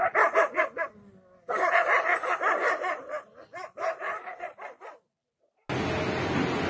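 Dogs fighting, barking fast and repeatedly in dense runs that break off for a moment about half a second in and stop about four and a half seconds in. From about five and a half seconds in, a steady background hiss.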